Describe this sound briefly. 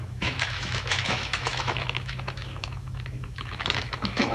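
A puppy scrabbling and playing with plush toys on a concrete floor: a quick, irregular run of small clicks and rustles as claws tap and the toys scuff, over a steady low hum.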